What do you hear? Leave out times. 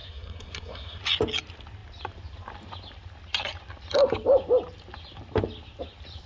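A dog barking in short barks.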